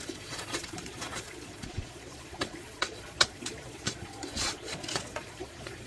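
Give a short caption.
Irregular light clicks and taps, some in quick clusters, with a faint watery trickle beneath.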